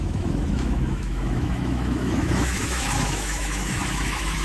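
A car engine running as the car drives slowly through shallow floodwater, with the water washing and swishing around it. The wash grows louder from about halfway through.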